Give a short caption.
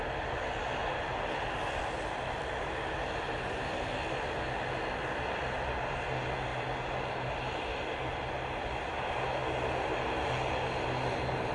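Airbus A320's twin jet engines at takeoff thrust as the airliner lifts off and climbs out.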